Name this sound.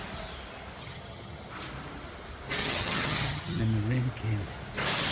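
breathing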